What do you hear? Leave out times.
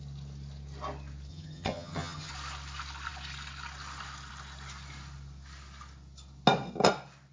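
Hot water poured into a wok of frying mee siam chilli paste, hissing and splashing, over a steady low hum.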